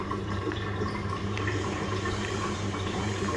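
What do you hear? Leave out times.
Steady whirring of a kitchen fan: a constant low hum under a rushing hiss, with a few faint ticks.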